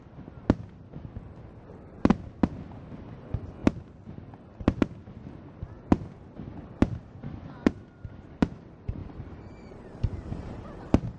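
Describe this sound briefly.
Aerial fireworks display: a rapid, irregular series of shell bursts, many sharp booms in a row.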